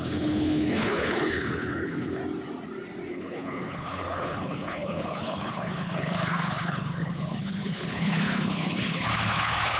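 Street traffic: motor vehicle engines running close by, one growing louder from about five and a half seconds in.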